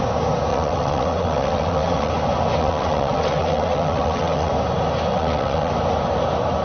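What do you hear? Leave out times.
Powered dryer-vent cleaning equipment running steadily: a loud, even rush of air and motor that does not change, as lint is cleared from the vent duct.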